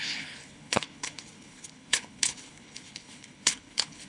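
A deck of tarot cards being shuffled by hand: a short papery rustle, then a run of irregular sharp clicks as the cards snap against each other.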